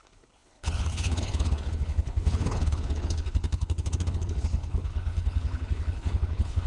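Side-by-side UTV engine suddenly coming to life about half a second in and running loudly and steadily, with a rapid, even low pulsing.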